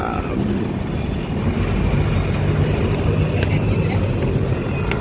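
Steady road traffic noise, with a couple of light clicks later on.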